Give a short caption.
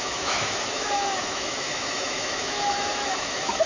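Steady hiss of steam venting from a C11 steam tank locomotive standing on a turntable, with a few sharp clicks spread through it.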